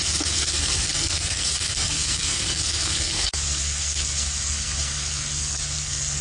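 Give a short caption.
Beef rib-finger meat and garlic cloves sizzling on an electric tabletop grill plate, a steady crackle over a low hum.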